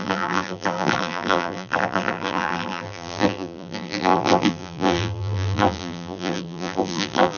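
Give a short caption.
Hands handling wooden workshop parts on a bench.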